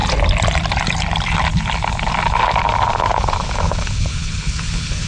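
Carbonated soft drink pouring from a plastic bottle into a plastic cup of ice, fizzing and foaming up as the cup fills.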